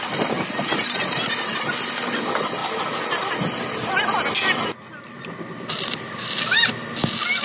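Voices and metal knocks in a workshop, then, after a sudden drop about two-thirds through, short bursts of arc welding crackle on sheet steel.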